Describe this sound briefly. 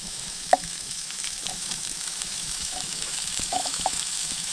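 Walu (Spanish mackerel) pieces sizzling in a frying pan set on campfire coals: a steady frying hiss with a few faint clicks and pops.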